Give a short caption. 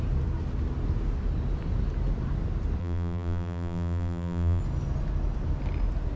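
Roadside ambience: a steady low rumble of traffic on the road beside the pavement.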